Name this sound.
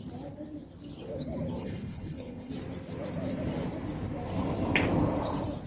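baby bird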